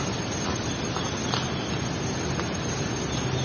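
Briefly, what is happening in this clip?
Steady high-pitched chorus of insects chirring without a break.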